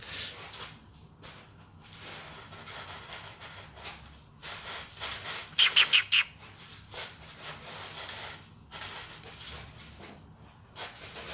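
Cat digging in a basin of granular cat litter, the granules scratching and rustling in irregular bursts, with a louder run of four or five quick scratches about five and a half seconds in.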